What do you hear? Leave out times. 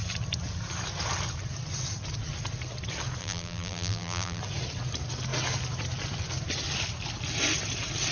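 Outdoor background noise: a steady low rumble with many brief rustles and soft crackles scattered through it.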